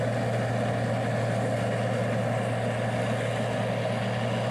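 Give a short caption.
Gleaner R60 combine's diesel engine running steadily, with a constant low hum.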